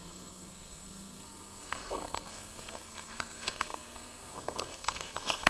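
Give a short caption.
Footsteps on a wooden boardwalk.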